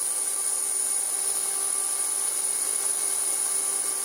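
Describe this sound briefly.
Steady drone of factory machinery running, with a constant high-pitched whine over a lower hum.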